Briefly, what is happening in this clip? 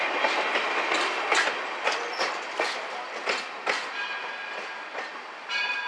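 Open passenger coaches of a steam train rolling past, their wheels clicking over the rail joints. As the train moves away, the Edison steam locomotive's bell rings steadily and its steam whistle gives four blasts, long, long, short, long: the grade-crossing signal.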